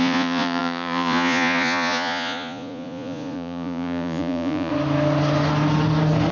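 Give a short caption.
Race cars' engines at full throttle passing on a circuit, their note climbing and dropping through gear changes, heard as a string of separate clips with abrupt changes between them; the cars in view are Hyundai Genesis Coupe race cars with naturally aspirated 3.8-litre V6 engines.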